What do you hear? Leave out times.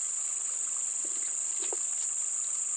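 Steady, high-pitched insect chorus: one unbroken shrill note that holds at the same level throughout.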